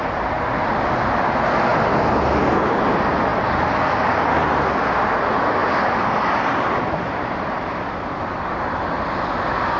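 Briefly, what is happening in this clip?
Busy motorway traffic: a continuous stream of lorries and cars passing, tyre noise and diesel engines swelling and easing as each nearby vehicle goes by, with a low engine hum from passing lorries at times.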